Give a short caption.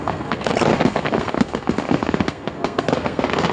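Aerial fireworks display.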